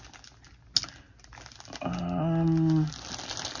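Crinkling and rustling of a yarn ball's packaging and label as it is turned in the hands, with a sharp click about a second in. A drawn-out, steady hummed "hmm" runs for about a second in the middle while the label is read.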